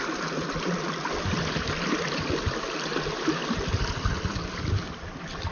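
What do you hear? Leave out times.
Small freestone mountain stream running and gurgling, a steady rush of water.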